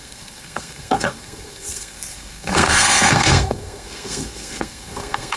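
Plastic detergent dispenser drawer of a Panasonic front-loading washing machine pushed shut: a sliding rasp of about a second ending in a clunk. Light plastic clicks come before and after it.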